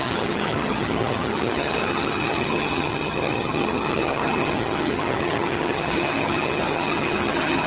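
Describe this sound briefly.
New York City Subway train running alongside an underground station platform: a continuous rumble of wheels on rail with a high-pitched wheel squeal that holds steady tones and shifts pitch several times.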